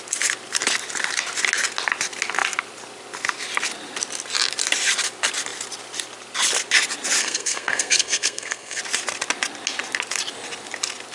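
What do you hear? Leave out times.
Foil origami paper crinkling and crackling as it is pinched and shaped by hand, in many small irregular clicks and rustles.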